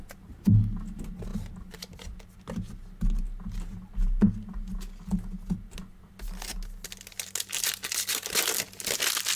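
Small taps and clicks of trading cards and packs being handled on a table, with one sharp thump about half a second in. From about seven seconds in comes a crackling tear of a trading-card pack wrapper being ripped open.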